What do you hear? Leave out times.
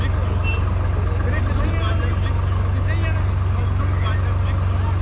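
A steady low vehicle engine drone under a constant hubbub of crowd voices, with a few short high toots and clicks scattered through it.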